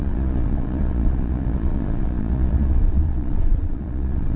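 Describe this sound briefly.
Car driving on a town street: a steady low rumble of engine and tyres on the road.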